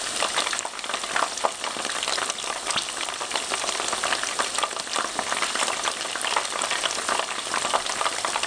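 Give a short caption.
Chicken wings deep-frying in hot oil in a wok: a steady, dense sizzle full of small pops.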